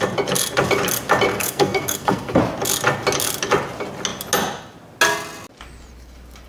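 Ratchet wrench clicking rapidly as the 21 mm nut on the lower strut-to-knuckle bolt is spun loose, followed about five seconds in by a single sharp metal clink as the freed nut is dropped.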